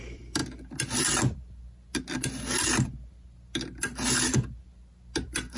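Round chainsaw file in a bar-mounted filing guide rasping across the cutter teeth of a Stihl MS290 Farm Boss chain as it is sharpened. There are four even push strokes about every second and a half, with short clicks between the strokes.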